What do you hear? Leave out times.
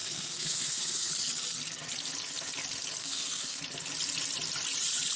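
Kitchen faucet running steadily into a stainless steel sink, the stream splashing over raw chicken breasts rinsed by hand, its sound shifting as the meat moves under the water.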